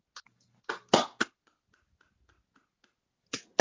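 Scattered hand claps from a few people, heard over a video call as separate sharp claps with gaps of silence between them rather than a full round of applause. The loudest claps come about a second in and again near the end.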